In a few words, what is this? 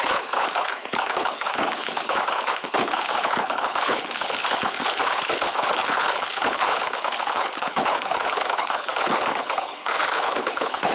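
fireworks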